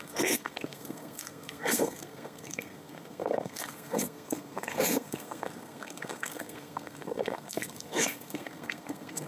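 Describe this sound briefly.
Close-miked eating sounds: a woman spooning up and chewing a creamy green dessert topped with crumbled chocolate cookie.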